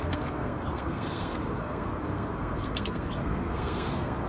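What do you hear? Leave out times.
Steady low background noise, with a few soft clicks and rustles as tulip bulbs are set into soil in a plastic pot.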